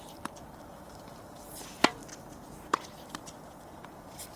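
Tennis racket strings striking a tennis ball, each a sharp pop with a short ring. The pops come three times: at the start, about two seconds in, and about a second after that, the middle one loudest, with two fainter ticks between.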